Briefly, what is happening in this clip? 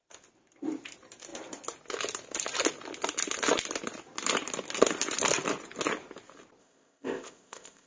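Thin plastic film crinkling and rustling in bursts with short pauses between them, as the wrapping is peeled off individual skinless longaniza sausages.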